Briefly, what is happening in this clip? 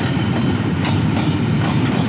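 Empty ZBKC open-top freight wagons rolling past steadily, their steel wheels clattering over the rail joints in a continuous rumble.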